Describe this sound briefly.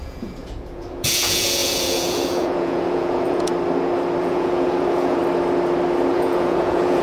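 Shinano Railway SR1 series electric train at a station platform.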